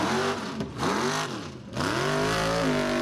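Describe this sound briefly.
Mega truck engines revved hard again and again, the pitch swooping up and down in quick runs under heavy throttle, with a few brief lulls between bursts.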